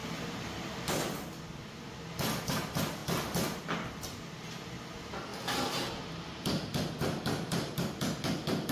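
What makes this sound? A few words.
meat mallet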